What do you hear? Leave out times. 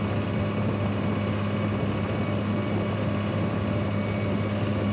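New Holland 3630 Super Plus tractor's diesel engine under way on the road.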